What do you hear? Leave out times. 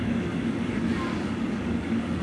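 Freight train of intermodal wagons loaded with lorry trailers rolling slowly past at about 30 km/h on a worn stretch of track under a speed restriction, the wheels rumbling on the rails with a few sharp clanks.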